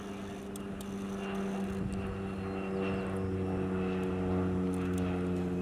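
Single-engine propeller floatplane flying overhead, its propeller and engine giving a steady drone.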